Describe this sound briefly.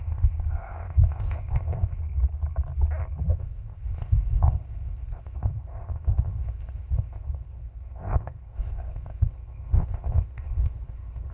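Heavy wind rumble on the microphone, with water rushing and spraying off a windfoil board that comes and goes in uneven gusts of hiss.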